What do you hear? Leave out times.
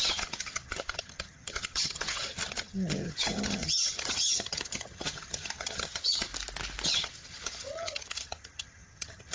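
Clear plastic packets of diamond-painting rhinestones being handled and crinkled, with the small stones clicking and shifting inside: many short rustles and clicks throughout.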